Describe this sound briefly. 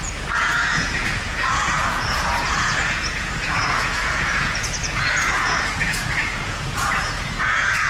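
Crows cawing over and over in woodland, harsh calls coming irregularly, often several in quick succession. Faint high chirps of small birds come in now and then.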